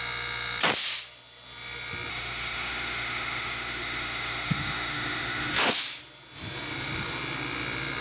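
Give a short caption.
LG inverter air conditioner running on the bench with its compressor and outdoor fan going: a steady electrical hum and high whine.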